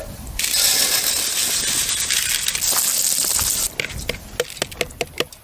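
Rice poured into a hot metal pot, hissing steadily for about three seconds, then a quick run of sharp, ringing metallic clinks against the pot.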